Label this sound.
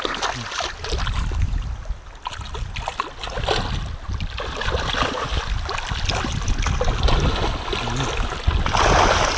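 water splashing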